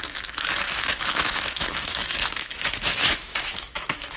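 Crinkling and crackling of a plastic slime container being handled and opened, heard as a dense, irregular run of small clicks.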